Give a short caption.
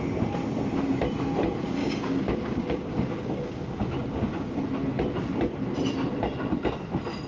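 A JR 211 series electric multiple unit rolls slowly past as it pulls into the station.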